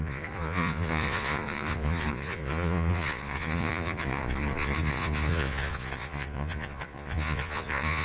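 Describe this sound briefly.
Onboard audio of an 18ft skiff under sail: wind buffeting the camera microphones over water rushing along the hull, loud and surging unevenly.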